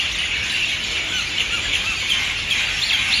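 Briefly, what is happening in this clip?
Many small birds chirping and twittering at once, a steady chorus of short high calls with louder notes standing out now and then.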